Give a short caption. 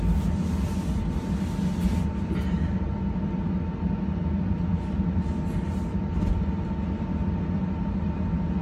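A steady low rumble and hum inside a Tesla's cabin.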